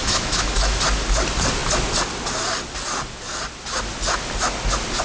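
Flat paintbrush scrubbing acrylic paint onto a damp stretched canvas in quick back-and-forth strokes, several a second. The strokes ease off about halfway through, then pick up again.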